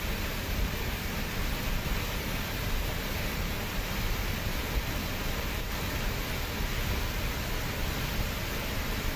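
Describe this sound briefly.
Water jetting out of a dam's opened sluice valve and crashing into the river below: a loud, steady rush of water.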